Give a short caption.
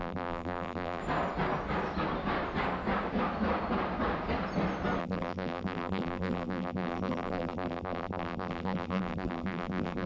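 Exhaust beats of the two-cylinder steam locomotive No. 2999 'Lady of Legend', a new-build GWR 'Saint' class 4-6-0, working a train. The chuffing is rapid and even, and it grows steadily louder as the engine approaches.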